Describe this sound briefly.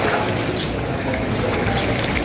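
Swimming-pool water sloshing and splashing as children wade and swim, over a steady low rush like wind on the microphone.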